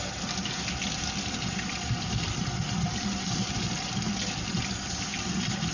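Kitchen faucet running into a sink, the stream splashing over an onion's roots as hands rub rock wool off them under the water.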